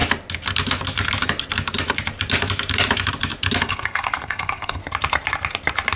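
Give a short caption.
Typing on three 60% mechanical keyboards in turn.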